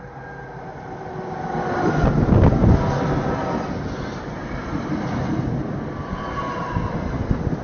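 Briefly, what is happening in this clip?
NJ Transit Arrow III electric multiple-unit train approaching and running past at speed.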